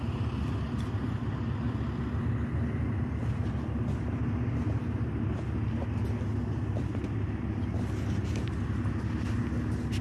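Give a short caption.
Steady low drone of an engine running.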